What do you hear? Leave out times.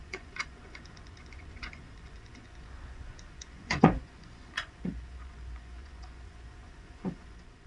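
Small, scattered clicks and ticks of a washer and a 3D-printed plastic rail being handled and fitted against a BB gun's metal receiver.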